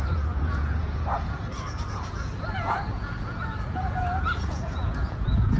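Scattered bird calls, short and curving, with one held note a little past the middle, over a steady low rumble. A low thump comes just before the end.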